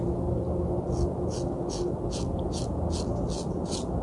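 1951 Gillette Tech safety razor with a Platinum Strangelet blade scraping through lathered beard stubble on the cheek, in quick short strokes about four a second, starting about a second in.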